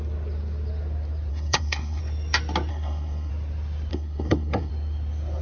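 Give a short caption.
Toyota Yaris engine idling with a steady low hum, its drive belt running on a newly replaced tensioner.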